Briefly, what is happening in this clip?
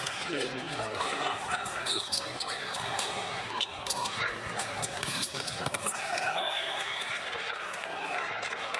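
Indoor volleyball rally in a large echoing hall: sharp hits of the ball.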